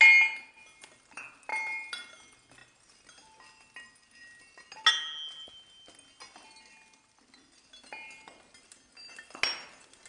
Differdange, Luxembourg - Industrial sheep
In an abandoned iron underground mine, chains and hooks are pending. I'm playing softly with it. This makes the noise of a flock of sheep. Metaphor is industrial sheep.